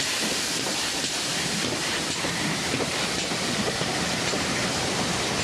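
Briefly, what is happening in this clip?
GWR 2-8-0 steam locomotive No. 2857 working a train.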